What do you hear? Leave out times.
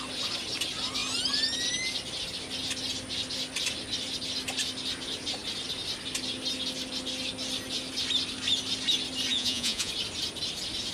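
Busy chorus of bird chirps and calls from a waterbird nesting colony.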